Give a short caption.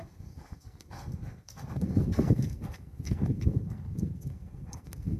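A young cutting-horse colt's hooves thudding in deep, loose arena sand as it lopes and trots around the handler.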